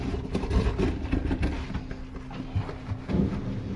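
Stainless-steel kitchen sink being scrubbed with soap by gloved hands and a bristle brush: wet rubbing with irregular knocks and clicks against the steel. A low steady hum comes in near the end.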